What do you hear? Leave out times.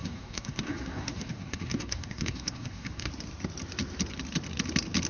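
Rapid, irregular light metallic clicking of a city rake pick scrubbed in and out of a Master Lock M15 padlock's keyway under tension, the pick ticking over the pin stack.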